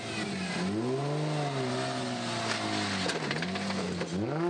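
Nissan 350Z's V6 engine being revved: it rises and holds high for about two seconds, then drops and is blipped up twice more near the end.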